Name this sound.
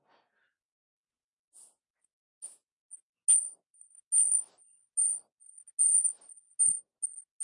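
squeak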